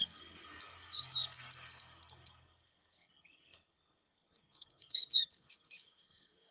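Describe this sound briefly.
A caged tralis songbird singing.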